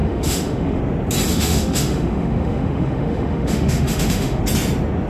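Steady low rumbling background noise, with several short bursts of scratchy rustling and scraping as stainless steel kitchen rack parts are handled.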